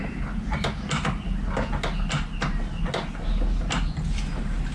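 Light, irregular metallic clicks, about nine, as the throttle linkage of a BMW M52 individual throttle body kit is worked by hand.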